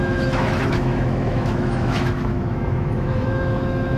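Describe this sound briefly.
ASV RT-40 compact track loader's diesel engine running steadily under way, heard from inside the cab, with a whine that changes pitch and drops in and out.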